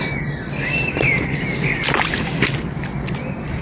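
A few scuffing footsteps on rock, with one sharp click about a second in.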